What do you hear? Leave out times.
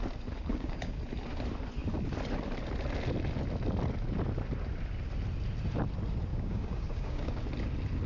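Mountain bike riding fast down a rooty, rocky dirt trail, heard from a rider-mounted action camera: tyres rumbling over the ground and the bike rattling, with frequent sharp knocks from roots and rocks, and wind buffeting the microphone.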